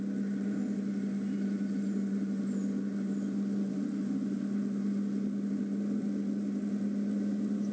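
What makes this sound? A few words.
osprey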